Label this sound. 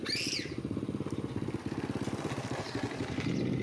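motorcycle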